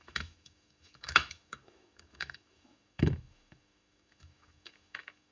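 Parts of a cordless SDS hammer drill being handled and fitted into its opened gearbox housing: a string of clicks and knocks, the loudest a dull knock about three seconds in.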